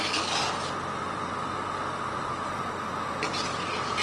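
Large pot of spiced water at a rolling boil, bubbling steadily, as a slotted metal spoon stirs freshly added rice through it. There is a splashing swirl at the start and two short scrapes of the spoon on the pot near the end.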